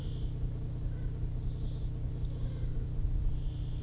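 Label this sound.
bird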